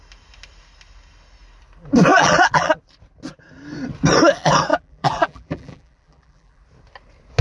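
A man coughing hard in two fits after a hit from a Juul-style nicotine vape, preceded by a faint breathy exhale. Near the end there is a single loud thud.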